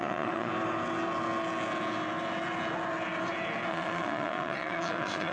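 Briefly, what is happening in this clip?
Outboard engines of several SST 60 racing tunnel boats running flat out together, a steady drone of overlapping engine notes.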